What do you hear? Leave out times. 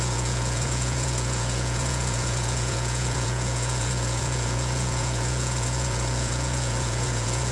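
Boat engine running steadily at a constant speed, a low even drone.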